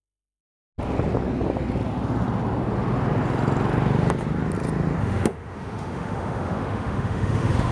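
About a second of silence, then steady motorcycle and road-traffic noise. The noise breaks off abruptly twice, and after the second break wind buffets the microphone in uneven gusts.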